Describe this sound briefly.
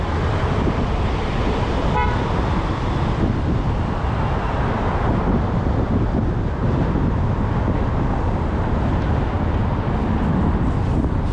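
Car driving in city traffic: steady road and engine noise.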